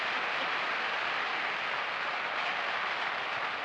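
Studio audience applauding steadily for a panelist's entrance.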